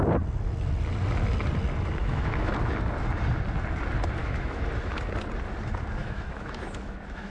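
Wind buffeting the microphone over a steady rumble of mountain bike tyres rolling over a trail, with a few scattered sharp clicks; the rumble dies down near the end.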